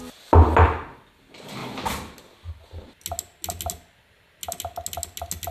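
Computer keyboard keys pressed in quick clusters over the second half. Two heavy thumps come about half a second in.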